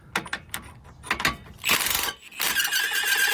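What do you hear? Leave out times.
Milwaukee cordless impact wrench on a 21 mm socket hammering at the rear strut's lower mounting bolt in two long bursts, with socket clatter and knocks between them. The bolt breaks loose, but the nut on the back side spins with it, so the wrench keeps hammering without undoing it.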